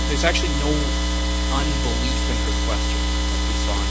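Steady electrical mains hum in the recording, with a few faint, indistinct voice sounds about half a second in and around two seconds in.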